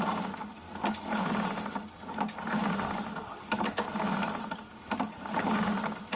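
Sewer inspection camera's push cable being pulled back out of the pipe: a steady rushing noise that swells and fades every second or so, with irregular sharp clicks.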